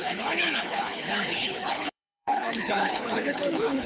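Many people talking at once: crowd chatter, cut off by a brief moment of dead silence about halfway through.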